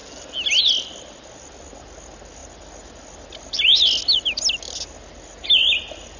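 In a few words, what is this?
bird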